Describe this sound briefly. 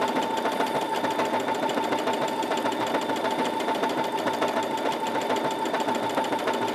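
Brother Innov-is A65 computerised sewing machine sewing a decorative stitch at a steady speed: a steady motor whine with fast, even needle ticking.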